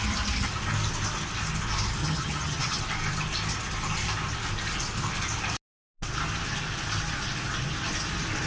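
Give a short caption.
Rice and water boiling in a pot on the stove: a steady bubbling hiss, broken by three short gaps of total silence.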